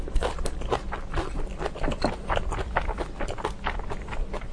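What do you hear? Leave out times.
Close-miked eating sounds: biting and chewing of kimchi and a grilled tteok-galbi meat patty, with many small clicks and taps of chopsticks and a spoon against the dishes.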